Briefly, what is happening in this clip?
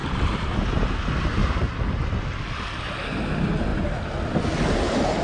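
Sea water sloshing and rushing close to the microphone, with wind buffeting it in a steady low rumble.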